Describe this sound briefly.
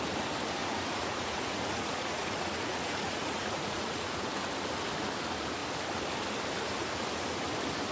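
Muddy floodwater in a rocky creek swollen by heavy rain, rushing and falling over the rocks in a steady roar.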